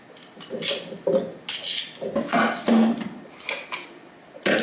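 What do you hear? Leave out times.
Kitchen knife slicing through a crisp green apple held in the hand, a string of short crunching cuts.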